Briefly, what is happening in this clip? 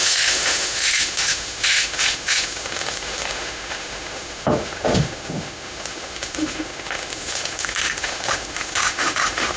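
Eggs frying in oil on a Blackstone 22-inch griddle top.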